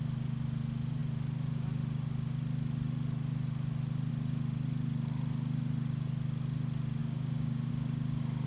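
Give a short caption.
A steady low hum runs throughout, with faint, short bird chirps scattered over it.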